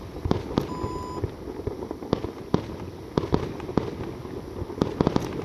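Aerial fireworks going off: irregular sharp bangs of shells launching and bursting, several in quick succession about four and a half seconds in, over a steady low rumble.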